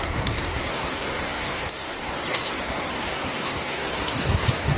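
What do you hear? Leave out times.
Steady rain falling, a dense hiss full of many separate close drops.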